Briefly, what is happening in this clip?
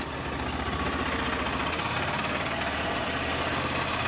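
Arctic Cat Prowler 700 XTX side-by-side's single-cylinder engine running steadily, its note shifting up and down a few times as the machine is moved into position.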